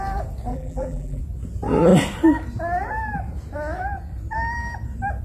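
Young puppies whimpering and squealing in a string of short, high, wavering calls, with one louder, harsher cry about two seconds in.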